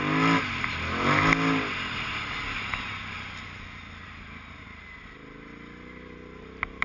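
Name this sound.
ATV engine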